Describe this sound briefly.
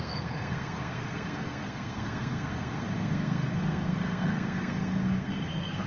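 Car driving on a wet road, heard from inside the cabin.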